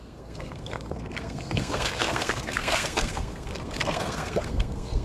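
Water splashing and trickling around a fishing kayak, with scattered small knocks and ticks.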